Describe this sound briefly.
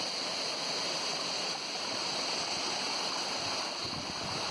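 Steady rush of a tall waterfall pouring down a cliff face.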